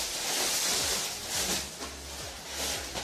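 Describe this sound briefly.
Clear plastic stretch wrap crinkling and rustling as it is pulled and peeled off a fabric carry bag, in irregular bursts.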